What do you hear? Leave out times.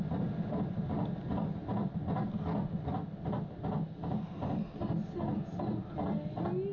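Fetal heartbeat picked up by an ultrasound machine's Doppler and played through its speaker.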